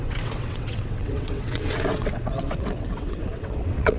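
Handling noise: light clicks and rustles of a wrapped rubber toy being handled and put into a clear plastic display bin, with a sharper click near the end, over a low steady hum.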